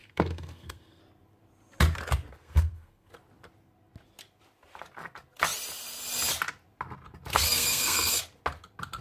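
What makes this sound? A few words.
power drill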